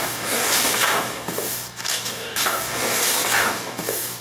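Pages of a book being handled and turned: soft paper rustling in several short bursts, over a faint low steady hum.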